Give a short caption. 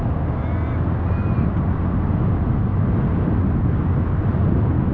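Car pulling away and accelerating.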